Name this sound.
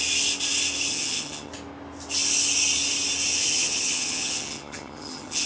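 yo-yo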